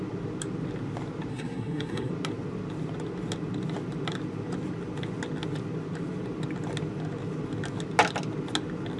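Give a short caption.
A steady low hum runs throughout, with a few sharp plastic clicks and taps as inline fuse holders and their wires are handled on a workbench.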